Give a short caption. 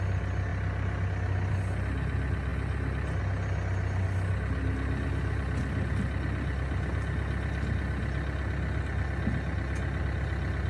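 Komatsu WB93R backhoe loader's diesel engine running with a steady low hum as it holds and lifts a heavy plastic tank on its hydraulic arm.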